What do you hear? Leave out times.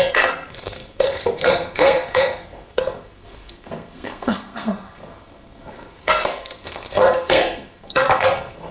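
Hungry kittens mewing to be fed.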